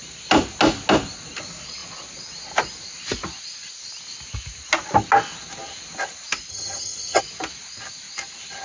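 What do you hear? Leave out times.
Sharp, irregular blows of a tool on bamboo.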